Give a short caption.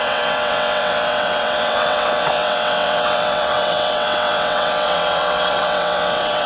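Corded electric hair clipper with a guard comb buzzing steadily as it cuts hair at the side of the head.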